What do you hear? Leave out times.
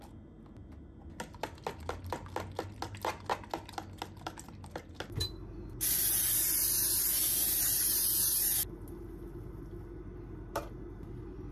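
Home stovetop cooking sounds.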